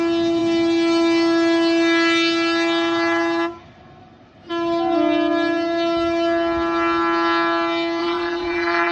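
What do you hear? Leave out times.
Indian Railways locomotive horn sounding five long, loud blasts with short gaps between them.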